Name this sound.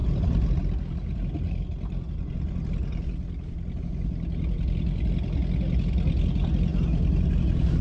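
boat motor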